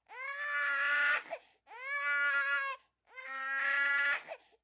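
An infant crying in long wails, three in a row with short breaths between and a fourth starting near the end. Each cry swoops up in pitch and then holds.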